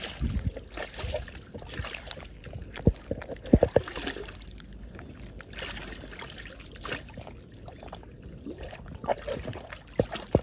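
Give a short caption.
Stream water splashing and sloshing in irregular bursts, with scattered sharp splashes and knocks.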